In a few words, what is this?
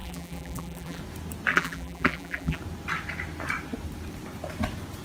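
dog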